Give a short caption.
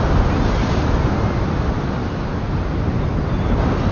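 Heavy storm surf on Lake Michigan with wind.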